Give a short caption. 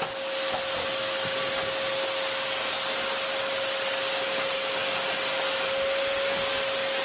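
Vacuum cleaner running steadily: a constant motor whine at one pitch over the hiss of the airflow.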